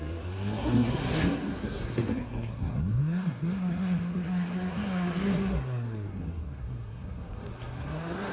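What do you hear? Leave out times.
Several cars revving and accelerating past in turn, each engine note climbing and dropping again and again, with short crackles in between.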